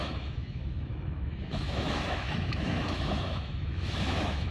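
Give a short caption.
Wind rumbling on the microphone.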